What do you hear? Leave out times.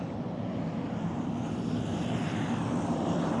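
Single-engine turboprop jump plane coming in and taxiing on the runway.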